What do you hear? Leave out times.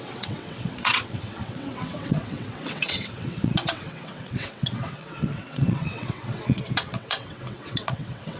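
Irregular metallic clinks and taps of small steel engine parts and tools being handled against an open aluminium motorcycle crankcase, with a few sharper clacks and a brief rattle.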